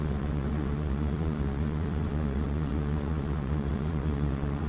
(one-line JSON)
{"title": "berlin: friedelstraße - the city, the country & me: sewer works", "date": "2013-11-01 09:50:00", "description": "generator of a mobile concrete plant\nthe city, the country & me: november 1, 2013", "latitude": "52.49", "longitude": "13.43", "altitude": "46", "timezone": "Europe/Berlin"}